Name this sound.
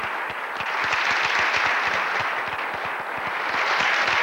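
audience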